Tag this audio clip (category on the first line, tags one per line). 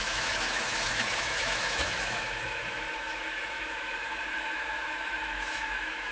Sound effects > Objects / House appliances
Toilet
Flush
Vibrating